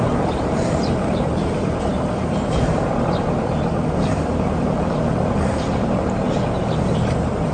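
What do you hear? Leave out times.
A vehicle's engine running steadily with road noise, a low even hum under a wash of noise, and faint scattered ticks.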